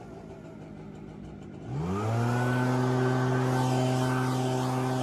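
Echo two-stroke backpack leaf blower at low idle for about two and a half seconds, then revved back up with a rising whine to full throttle and held steady, blowing leaves across grass.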